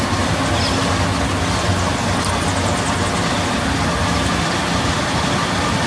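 Steady low drone of approaching GE AC44CW diesel-electric locomotives at a distance, their V16 diesel engines working as they lead a loaded coal train.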